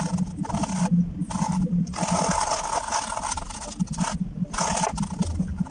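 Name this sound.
paintbrush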